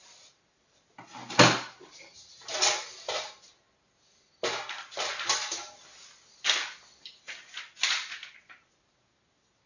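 Artist's paintbrush stroking paint onto a wall: several short scratchy swishes of about half a second to a second each, with pauses between, the loudest about one and a half seconds in.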